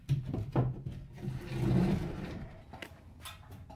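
Attic access hatch panel being pushed up out of its ceiling frame and slid aside: a few knocks, then a scraping slide, loudest about two seconds in, and two more knocks near the end.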